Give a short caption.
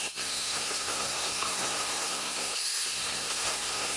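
Angle grinder with an abrasive cut-off disc cutting through a steel ring, a loud hiss over a motor whine that wavers in pitch as the disc bites.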